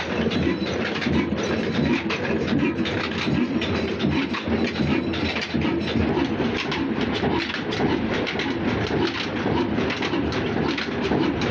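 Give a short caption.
Large old stationary diesel engine running steadily, its heavy flywheel turning and driving a flat belt to a line shaft; a loud, continuous clattering run.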